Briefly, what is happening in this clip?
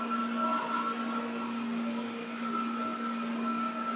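Running noise heard inside a 205-series electric train car: a steady whine from the traction motors and gearing over the rumble of the wheels on the rails, holding one pitch.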